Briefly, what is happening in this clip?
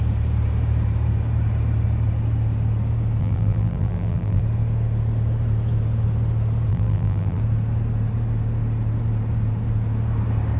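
Porsche 911 GT3 RS's naturally aspirated flat-six engine idling steadily.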